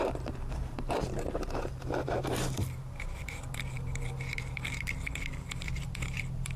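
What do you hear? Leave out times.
A pink plastic spoon stirring wet cake mix in a cup.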